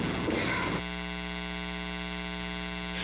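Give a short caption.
Steady electrical mains hum from the sound system, a buzzing tone with many even overtones.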